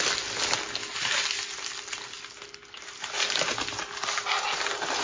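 Crinkling and rustling of a padded mailer and its paper packaging being handled and opened, with a quieter stretch about halfway through before the rustling picks up again.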